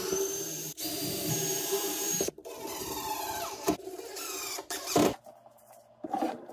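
Cordless drill driving wood screws into a pine frame, its motor whining in several runs of a second or two with short stops between them, the pitch dropping away as it stops.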